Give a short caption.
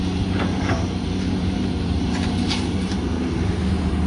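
Caterpillar hydraulic excavator's diesel engine running steadily while it digs dirt and loads a dump truck. Scattered clanks and knocks come from the bucket and its linkage.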